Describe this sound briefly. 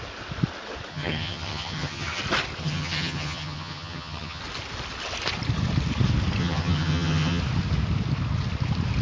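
Sea water washing and lapping against the rocks of a rocky shoreline.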